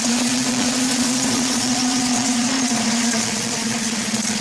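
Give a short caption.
Steady electrical hum, with a few fainter overtones, from a Hummer wind-and-solar hybrid charge controller while its 24 V, 1000 W wind turbine charges at several hundred watts.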